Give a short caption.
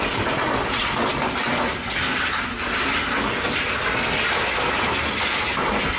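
Rogue Sled Dog 2.0 steel weight sled pushed over an asphalt driveway.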